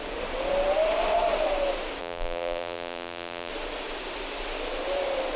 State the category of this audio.
Soundscapes > Nature